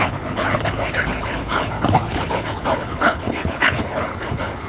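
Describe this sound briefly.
Dogs panting hard during flirt-pole play, with scattered short knocks and scuffs.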